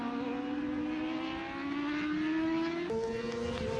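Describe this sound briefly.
Racing sport-bike engines at high revs, their pitch climbing steadily as the bikes accelerate.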